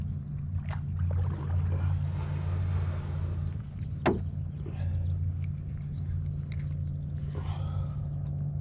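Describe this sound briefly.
Handling noises from a small bass being unhooked and held aboard a fishing kayak.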